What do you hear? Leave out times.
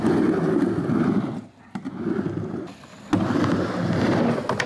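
Skateboard wheels rolling back and forth across a plywood mini ramp.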